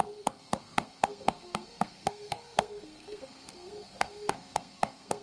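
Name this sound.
pineapple pounding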